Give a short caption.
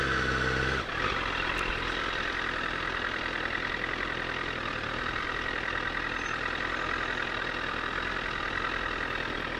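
A 2008 Honda CBR1000RR's inline-four engine running steadily.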